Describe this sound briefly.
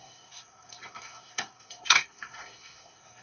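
Irregular light clicks and knocks of a plasma TV's power supply board and metal chassis parts being handled as the board is fitted back in place and screwed down, over a faint steady high whine.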